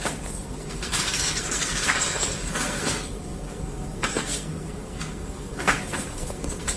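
Fingers handling and turning a small cardboard box, faint: a stretch of rubbing and scraping about a second in, then a few light taps and clicks.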